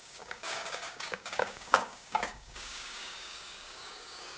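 A person getting up from an office chair and moving away: rustling with several sharp knocks and taps in the first two and a half seconds, then fainter steady room noise.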